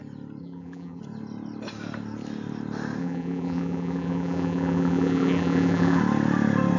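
A motor vehicle engine, steadily running and growing gradually louder.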